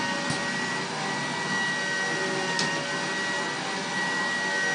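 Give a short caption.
LGB G-scale model train running on its track.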